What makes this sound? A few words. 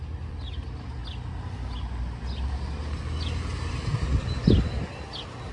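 bird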